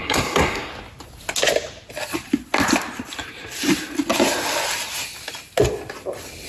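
Crinkle-cut paper shred filler and a cloth pouch rustling as they are handled inside a cardboard knife presentation box, with scattered light knocks and clicks from the box.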